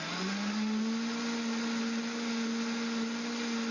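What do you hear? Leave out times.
Vita-Mix blender motor running, blending a banana, carrot-juice and almond-milk smoothie.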